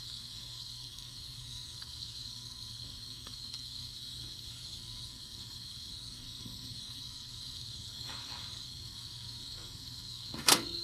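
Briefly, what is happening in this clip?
Hand tools clinking and knocking on a seized engine coolant temperature sensor as it is worked loose: scattered sharp metal clicks.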